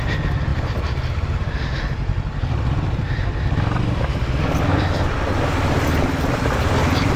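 Bristol Venturi 500 adventure motorcycle's engine running steadily at low speed over rough, rocky ground. Near the end it splashes through a shallow river crossing.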